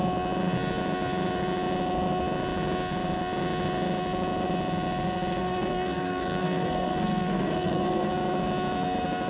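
Garden tractor engine held at steady high revs under load as it drags a stoneboat pulling sled along the dirt track.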